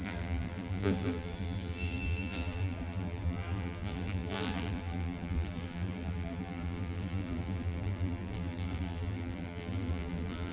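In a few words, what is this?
handling noise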